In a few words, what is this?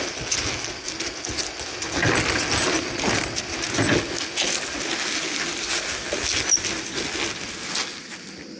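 rustling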